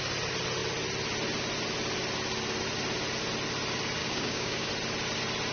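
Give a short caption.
Motor-driven pressure sprayer running steadily, a constant machine drone under the hiss of the spray jet from the lance.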